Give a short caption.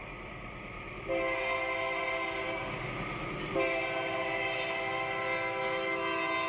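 Canadian Pacific-led freight train's locomotive air horn sounding for the grade crossing, several notes at once.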